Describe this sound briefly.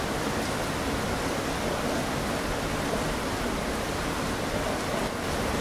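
Steady rain falling, an even hiss with a few slightly louder moments.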